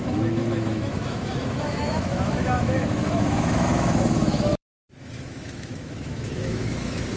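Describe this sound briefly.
Street traffic: motorcycle and car engines passing.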